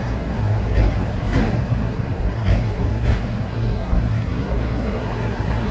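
Tobu 10030 series electric train standing at a station platform: a steady low hum from its onboard equipment, with a few short clicks and knocks.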